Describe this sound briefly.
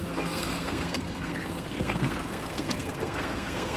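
Water sloshing and trickling against the hull of a drifting boat over a low, steady engine hum.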